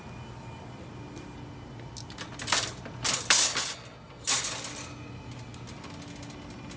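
Shopping cart with a metal frame and red plastic basket pulled free from a row of nested carts, clattering and rattling in a few loud bursts from about two and a half to five seconds in.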